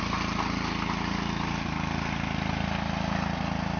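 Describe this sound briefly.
Walk-behind concrete power trowel, its small engine running steadily as the rotating blades float the fresh slab.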